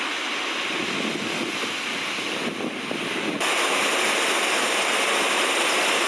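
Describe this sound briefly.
Steady roar of huge volumes of water plunging over Iguazu Falls.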